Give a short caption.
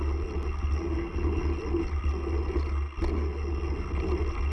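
Mountain bike rolling fast down a gravel trail: a steady low wind rumble on the handlebar camera's microphone over tyre noise on gravel, with a few short knocks from the bike over bumps.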